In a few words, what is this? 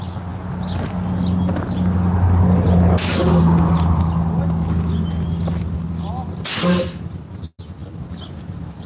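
semi truck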